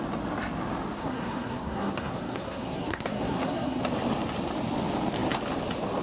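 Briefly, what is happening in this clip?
Pork offal sizzling and crackling on a grill, a steady hiss with scattered sharp pops and clicks.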